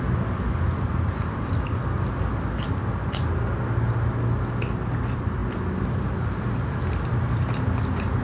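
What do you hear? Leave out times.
Steady chewing of soft chocolate-filled naan bread, with many small, sharp wet mouth clicks scattered through it.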